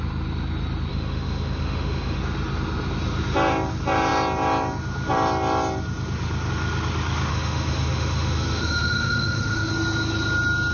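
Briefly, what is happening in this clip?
BNSF freight train's diesel locomotives running with a steady low drone. The lead locomotive's multi-note horn sounds long, long, short, long.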